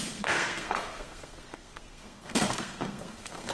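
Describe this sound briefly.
Wet, dough-like paste being torn apart by gloved hands, with chunks thumping into plastic buckets at irregular intervals.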